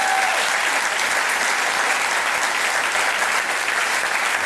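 Audience applause, many people clapping at an even level.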